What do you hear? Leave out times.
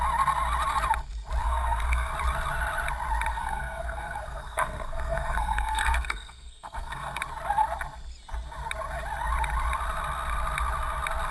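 Electric motor and gear drivetrain of an Axial SCX10 RC crawler whining, rising and falling in pitch with the throttle, as it churns through floodwater with splashing. The sound is picked up by a camera mounted on the truck and breaks off briefly several times.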